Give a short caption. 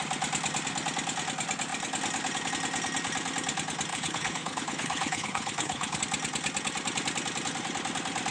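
Single-cylinder diesel engine of a công nông farm truck running steadily while the truck drives, a fast, even chugging.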